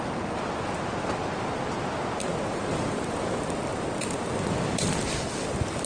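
Wood campfire crackling, with scattered sharp pops over a steady hiss; the loudest pop comes about four and a half seconds in.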